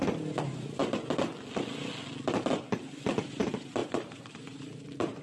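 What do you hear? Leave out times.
Fireworks going off.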